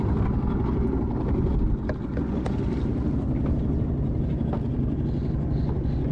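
Steady low rumble of a boat's outboard engine idling, with a few light knocks on the hull.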